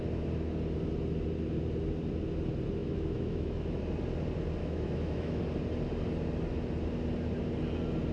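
Single-engine light aircraft's piston engine and propeller running steadily in flight, heard from inside the cabin as an even drone with a fixed pitch.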